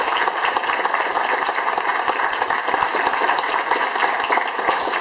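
Audience applauding: dense, steady clapping from many hands that fades out near the end.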